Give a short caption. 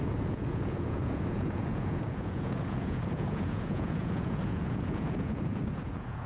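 Steady low rumble of road and wind noise from an open Cobra-style roadster driving at motorway speed.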